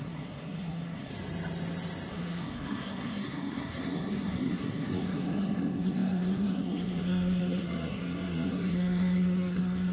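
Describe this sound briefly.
The diesel engine of an L&T (Poclain) 300 hydraulic excavator runs under load as it digs and loads a tipper truck.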